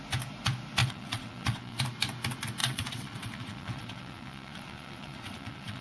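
Computer keyboard key tapped over and over, about three presses a second for some three and a half seconds, then once more near the end. This is the key-tapping during the PC's BIOS start-up screen to call up the boot menu.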